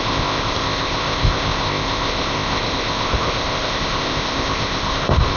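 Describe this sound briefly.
A rocky forest stream running fast over rocks: a steady rush of white water.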